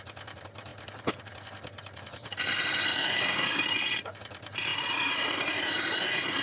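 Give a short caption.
Steel from an old chainsaw bar being ground against a large spinning abrasive wheel, in two passes.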